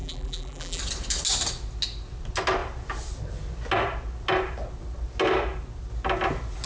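Handling clatter on a worktable: about half a dozen short, sharp knocks and clicks roughly a second apart, with a brief rustle about half a second in.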